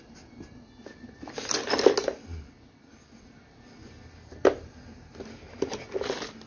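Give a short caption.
Hand tools clinking and rattling in an open tool bag as gloved hands put a utility knife back and rummage among screwdrivers and other tools.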